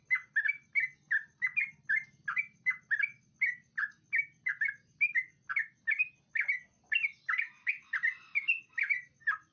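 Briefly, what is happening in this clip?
Yellow-vented bulbul (trucukan) singing in a cage.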